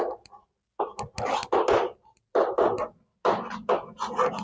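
Chalk writing on a blackboard: an irregular run of quick taps and scratches as letters are written, in short bursts with brief pauses between words.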